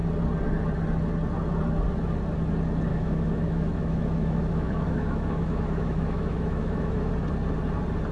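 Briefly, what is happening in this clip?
Diesel truck engine idling steadily with a constant low hum.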